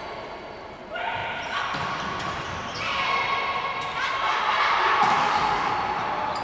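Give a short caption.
Volleyball rally in a large sports hall.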